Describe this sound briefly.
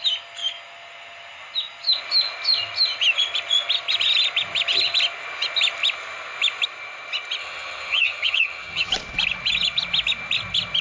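A crowd of chicks peeping, many short high chirps overlapping without pause.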